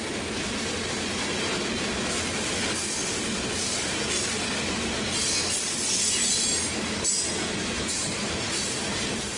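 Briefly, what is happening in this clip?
Cars of a BNSF coal train rolling past close by: a steady heavy rumble of steel wheels on rail.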